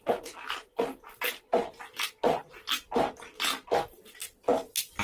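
Close-miked gulping of beer from a can: a steady run of loud swallows, about two to three a second, ending near the end in a loud breath out as the can comes down.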